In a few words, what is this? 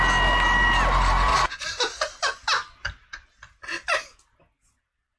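laughter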